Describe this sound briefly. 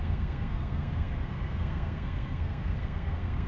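Heavy diesel lorry engine idling: a steady low rumble with a faint thin high tone.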